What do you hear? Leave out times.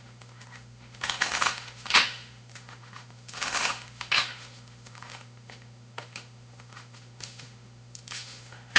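A deck of round oracle cards being shuffled in the hands, with cards flicked and slapped down on a table.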